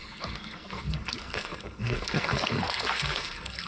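A hooked bass splashing and thrashing at the water's surface beside the boat as it is brought in, loudest in the second half.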